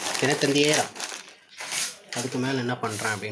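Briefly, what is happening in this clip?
Sheets of newspaper crumpled, crinkled and pressed into a cardboard box as padding, filling the gaps around the packed bags.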